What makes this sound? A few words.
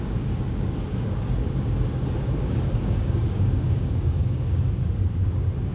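car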